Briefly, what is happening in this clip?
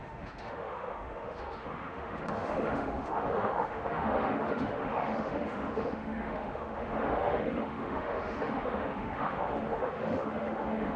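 Bell 412 helicopter in flight at a distance with a chimney section slung beneath it.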